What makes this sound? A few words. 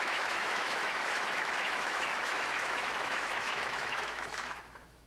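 applause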